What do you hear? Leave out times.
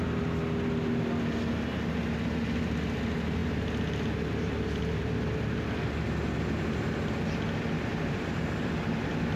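Steady engine drone and road noise inside a moving minibus's cabin, with a constant low hum.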